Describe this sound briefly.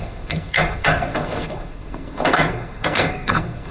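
Metal clinks and knocks as a large steel circular saw blade is set on a sharpening jig's pin and its nut is screwed down.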